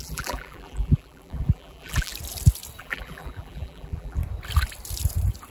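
Canoe paddles dipping and pulling through the water, a splash about every second or two, with short low thumps in between.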